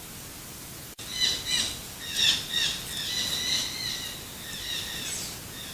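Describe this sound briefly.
Birds calling.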